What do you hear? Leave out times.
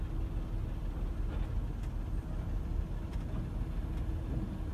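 Steady low engine rumble of an idling vehicle heard from inside a car, with a few faint clicks.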